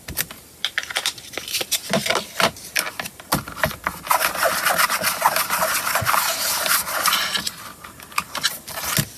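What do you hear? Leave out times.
Hard plastic clicks and taps from stamping with a MISTI stamping tool.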